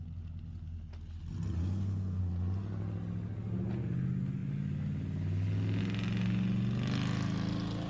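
Turbocharged GMC 2500 HD pickup's V8 accelerating away up the road, exhausting through straight-through Total Flow mufflers with the electric cutouts shut. The engine note swells about one and a half seconds in and rises and falls in pitch, with crackling from the exhaust.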